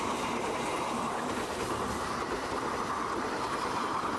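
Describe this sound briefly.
Passenger train coaches passing close at speed, the wheels clattering over the rails.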